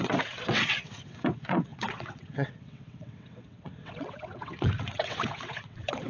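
A hooked stingray thrashing at the surface beside a small boat, making irregular splashes in bursts, with a quieter spell in the middle when it goes under.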